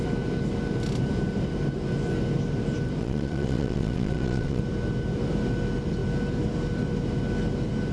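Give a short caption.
Steady cabin noise inside a Boeing 737-700 on its landing approach: the rush of air and the drone of its CFM56-7B turbofan engines, with two steady whining tones, one low and one higher.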